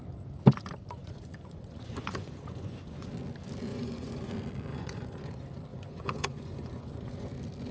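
Steady low hum of a small boat's engine running, with a few sharp knocks and clicks; the loudest knock comes about half a second in, and two more come close together near the end.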